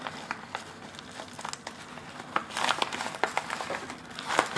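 Paper packaging crinkling and rustling as a white paper envelope is handled, with small crackles throughout and busier flurries about three seconds in and again near the end.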